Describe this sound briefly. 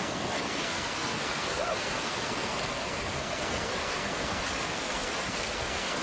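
Ocean surf breaking and washing in over rocks at the shoreline, a steady loud rush, mixed with wind buffeting the microphone.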